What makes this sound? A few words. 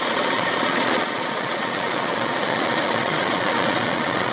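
truck engine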